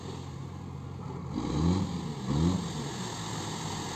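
Tipper truck engine running as the bed tips and dumps its load of sand, revved briefly twice about halfway through. A steady rushing hiss comes in from about one and a half seconds in as the load slides out.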